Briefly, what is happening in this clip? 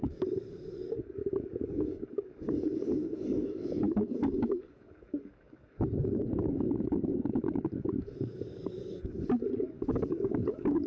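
Underwater sound picked up through a diver's camera housing: a scuba diver's exhaled bubbles rumbling in long bursts with short quieter breaks between breaths, and scattered sharp clicks throughout.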